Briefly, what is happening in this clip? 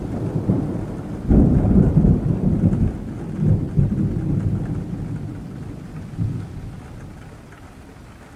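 Thunder over rain. A low rumble builds.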